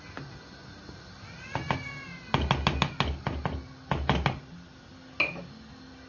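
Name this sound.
wooden spoon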